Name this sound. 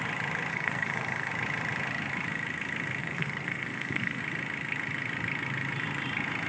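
car engine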